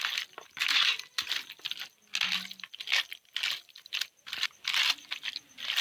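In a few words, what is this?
food mixing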